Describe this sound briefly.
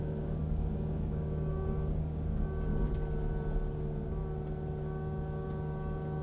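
Engine of a land-clearing machine running steadily at a constant speed.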